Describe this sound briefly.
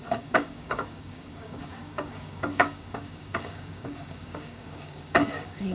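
Wooden spatula scraping and tapping irregularly across a nonstick frying pan as minced garlic is pushed into a pile, over a faint sizzle of the garlic in oil. The burner has just been switched off, and the garlic is finishing in the pan's leftover heat.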